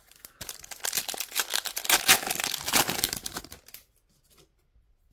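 Foil wrapper of an NBA Optic trading-card pack being torn open and crinkled for about three seconds, then a few faint ticks as the cards are handled.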